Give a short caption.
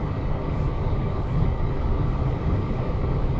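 Running sound of a JR Hokkaido 721 series 3000-subseries electric train at steady speed, heard inside the car: a continuous low rumble of wheels on rail.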